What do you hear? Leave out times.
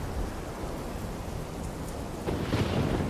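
Sailboat pounding through a rough sea.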